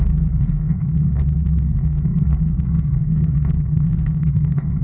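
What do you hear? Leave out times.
Steady low rumble of wind and road vibration picked up by a handlebar-mounted action camera as a road bike rolls along an asphalt lane, with faint ticks from the rough surface.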